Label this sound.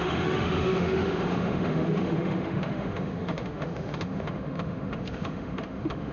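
car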